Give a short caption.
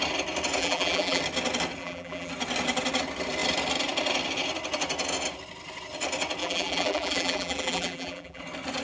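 A 5/8-inch bowl gouge shear-scraping the inside wall of a red cedar vase spinning on a wood lathe, with the lathe running. The scraping is steady and dips briefly a few times as the tool eases off the wood.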